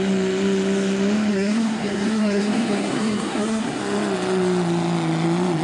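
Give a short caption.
Four-wheel-drive diesel pickup in the 2.6-inch turbo class at full throttle pulling a weight sled.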